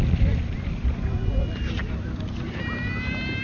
Norrmjöle. Beach scene.
Beach scene. Children. Lesser Plover. Gulls. Talking. Reading (page-turning). Motor-boat keynote in background.